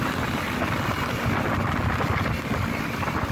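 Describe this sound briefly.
Motorcycle engine heard from the rider's own bike, its pitch rising and falling as it revs through the gears.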